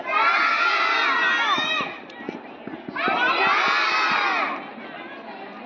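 A large group of young children shouting out together in chorus, twice, each shout lasting about a second and a half.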